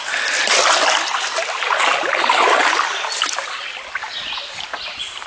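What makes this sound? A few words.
canoe paddle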